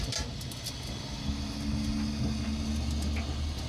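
Budgerigar bathing in a shallow puddle in a stainless-steel sink: a few sharp splashes and wing flicks, the loudest about a third of a second in, then scattered small ticks over a steady low hum.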